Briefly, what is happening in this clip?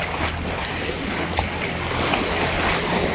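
Choppy sea water splashing and lapping against a boat's hull in surges, with wind buffeting the microphone and a low steady hum underneath.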